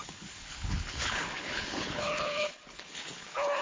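Feet and body pushing through dry grass and brush, with a beagle giving two short, steady-pitched bawls, the first about two seconds in and the second near the end.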